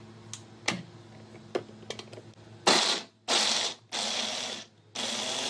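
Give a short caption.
Plastic clicks and knocks as the lid and motor top of an electric mini chopper are fitted.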